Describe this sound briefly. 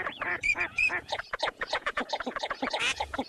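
A mixed chorus of Eurasian teal and northern shoveler calls.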